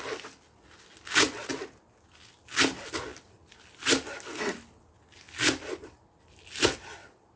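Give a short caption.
Chef's knife chopping a bunch of garlic chives on a plastic cutting board.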